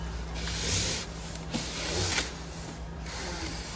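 Flat-pack cardboard furniture boxes scraping and sliding against each other as they are pulled off a stack, in several rough rubbing strokes.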